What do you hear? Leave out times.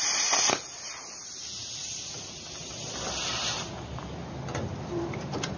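Plasma cutter cutting a steel plate.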